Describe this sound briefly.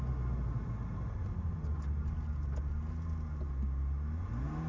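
Ferrari 360 Spider's 3.6-litre V8 engine under way, its pitch climbing with the revs and falling back again and again as the F1 paddle-shift gearbox changes gear.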